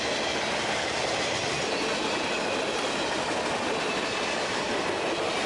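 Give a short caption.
Freight train cars rolling past close by: steady noise of steel wheels running on the rails.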